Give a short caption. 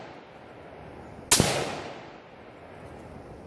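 Rifle gunfire.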